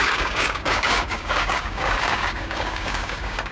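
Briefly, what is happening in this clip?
Thin plastic carrier bag being handled and pulled open, crinkling and rustling.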